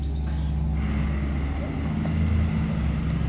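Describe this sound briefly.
Kia Niro hybrid pulling away and driving slowly off down the street.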